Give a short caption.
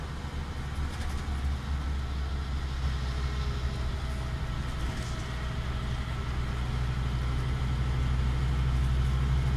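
Scania OmniCity bus's diesel engine and drivetrain heard from inside the passenger saloon while under way.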